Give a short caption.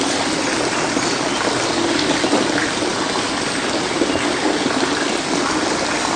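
Steady trickling and splashing of water in a pond crowded with paddling turtles.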